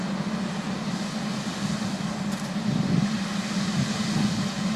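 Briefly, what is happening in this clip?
Tractor pulling a C&N Bug Vac insect vacuum, its engine and vacuum fans running as a steady drone that grows louder as the rig approaches.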